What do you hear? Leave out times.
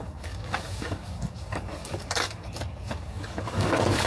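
Large cardboard box holding a mini-split outdoor unit being slid and handled out of a van's cargo bay.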